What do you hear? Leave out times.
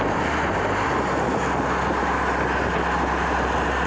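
Toyota GR Corolla's turbocharged 1.6-litre three-cylinder engine running steadily at speed.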